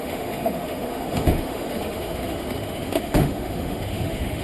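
A steady, low engine rumble, broken by two sharp knocks, one about one and a half seconds in and a louder one about three and a half seconds in.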